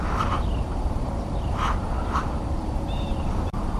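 A few short, faint bird calls, crow-like caws, over a steady low outdoor rumble, with one faint high chirp late on.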